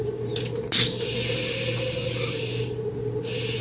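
Relighting a tobacco pipe: a sharp lighter click about a second in, then two long hisses of about two seconds each as the pipe is drawn on.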